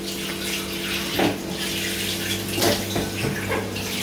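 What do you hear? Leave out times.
Kitchen tap running into a sink as things are rinsed by hand.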